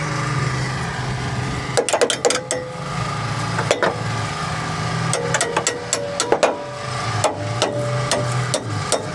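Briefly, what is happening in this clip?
Hammer blows on the steel of a Ford Mondeo banger racing car: a long run of irregular sharp strikes, some single, some in quick clusters, many leaving a short metallic ring.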